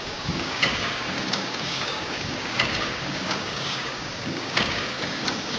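Stationary steam engine running slowly: a steady hiss, with a sharp click from the valve gear about every two seconds and lighter clicks in between.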